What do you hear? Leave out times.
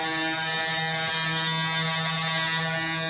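Small handheld electric motor held against a gyroscope's rotor, spinning it up to full speed: a steady buzzing whine at an even pitch.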